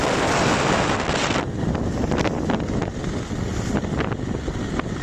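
Strong wind buffeting the microphone over water rushing and splashing along the hull of a Grand Soleil 39 sailing yacht heeled under sail. The high hiss drops back about one and a half seconds in, leaving a low rumble with short gusts.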